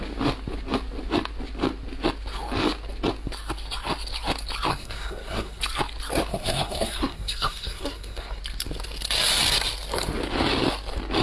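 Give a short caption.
Soft, snow-like frost ice being bitten and chewed close to a clip-on microphone: dense crunching and crackling.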